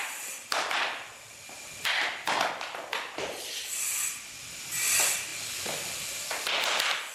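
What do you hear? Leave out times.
Laminate floor planks being fitted, with occasional sharp knocks from a hammer driving a pull bar and tapping the planks' click joints together. Stretches of loud hiss come and go throughout.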